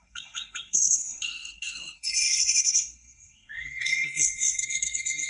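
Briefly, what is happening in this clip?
Tledekan gunung (hill blue flycatcher) singing.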